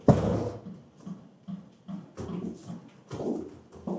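A door shutting with a bang about a third of a second in, followed by softer knocks and shuffling.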